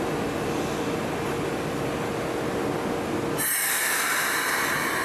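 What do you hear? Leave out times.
Keikyu 1000-series electric train standing at an underground platform with a steady hum.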